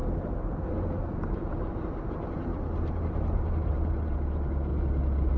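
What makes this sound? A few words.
car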